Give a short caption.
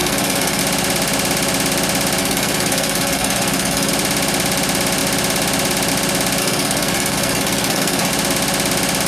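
Beko WTK104121W front-loading washing machine running with its drum turning at a constant speed: a steady motor whirr and hum with a fixed pitch and unchanging loudness.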